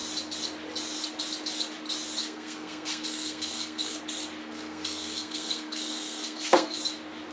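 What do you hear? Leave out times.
Aerosol spray-paint can hissing in many short bursts as black paint is sprayed on, with a steady low hum underneath.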